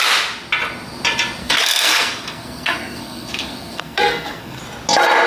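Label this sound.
ratchet wrench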